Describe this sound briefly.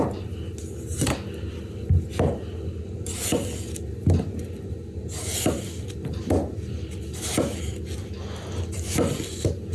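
A 210 mm Japanese gyuto knife slicing a raw red potato on a wooden cutting board.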